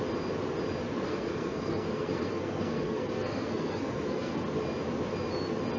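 Steady mechanical hum and rushing noise of laboratory equipment, with a faint high tone pulsing about twice a second.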